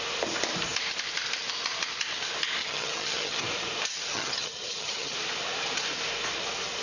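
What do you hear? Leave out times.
Pneumatic staple gun firing staples in several quick runs, fastening canvas to a wooden stretcher frame, over a steady hiss of shop noise with a few single knocks.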